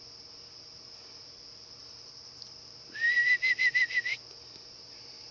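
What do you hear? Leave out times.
Crickets chirping steadily in a high, continuous chorus.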